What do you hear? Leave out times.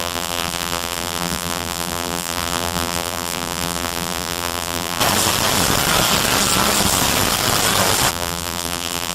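Loud, heavily clipped jumble of many video soundtracks layered on top of one another, so that they blur into a steady distorted noise with only faint traces of voices or tones.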